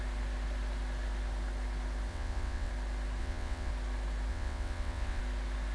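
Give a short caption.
Steady, even hiss with a low hum and faint steady tones beneath it: the recording's own background noise, with nothing else standing out.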